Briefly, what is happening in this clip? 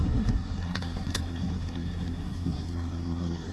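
A steady low engine drone runs throughout.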